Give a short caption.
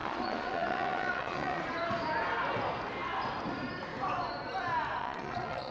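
Basketball game on a hardwood gym court: the ball bouncing and sneakers squeaking on the floor, over the voices of the crowd.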